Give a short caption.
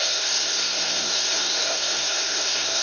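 Kitchen tap running steadily into a stainless steel pot of grapes, filling it with water: an even, continuous hiss of the stream.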